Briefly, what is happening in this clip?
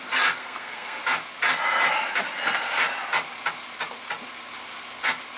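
Amiga 500 internal floppy drive with no disk in it, clicking intermittently as it polls for a disk at the insert-Workbench screen. Short, sharp clicks come irregularly.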